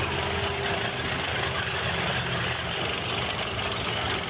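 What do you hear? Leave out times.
A tracked WWII tank destroyer drives by on its tracks with its engine running.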